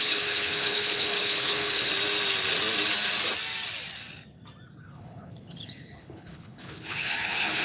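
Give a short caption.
Worx WG368E 40V cordless electric chainsaw running with a steady high-pitched motor whine.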